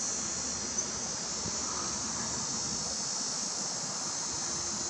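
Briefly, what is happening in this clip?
Steady high-pitched insect buzzing.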